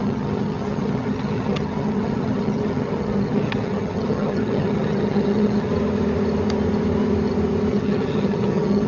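An engine running steadily with a low, even hum, growing a little louder near the end, with a few faint ticks over it.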